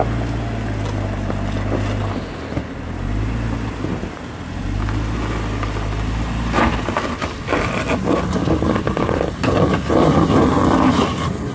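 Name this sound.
jeep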